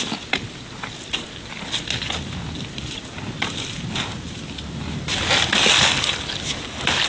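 Axe chopping through cabbage stalks: a couple of lighter strikes, then three sharp chops near the end, a little over a second apart.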